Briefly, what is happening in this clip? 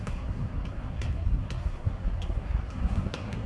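Spoon and cutlery clinking against ceramic bowls and plates, a scattering of short sharp clicks, over a steady low rumble.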